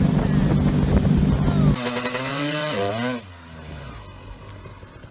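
A motorboat's engine running steadily under the rush of wind and wake for about two seconds. It is cut off abruptly by a pitched whine that dips and rises for about a second and a half, then a much quieter stretch.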